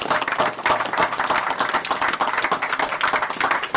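A small crowd clapping, many hands together in a steady round of applause.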